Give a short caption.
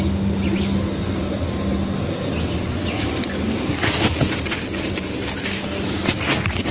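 Honeybees buzzing steadily as they work the corn tassels, a continuous low drone, with leaves brushing and a few small clicks over it.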